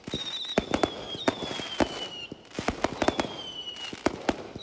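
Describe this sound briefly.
Fireworks display: a rapid run of bangs and crackling bursts.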